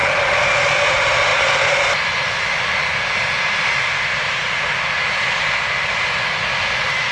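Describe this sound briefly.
Large aircraft engines running, a steady loud rush with a high whine.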